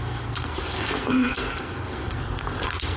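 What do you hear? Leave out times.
A hard-to-open package being worked at by hand: scattered clicks, crinkles and short rustles of packaging.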